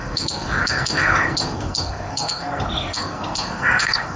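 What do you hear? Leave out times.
Palm squirrels chirping.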